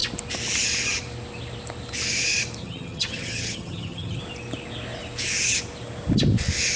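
Blue jay scolding a cat: five harsh jeer calls, each under a second, repeated every second or two, the alarm and mobbing call a jay gives at a predator. A brief low thump about two-thirds of the way through.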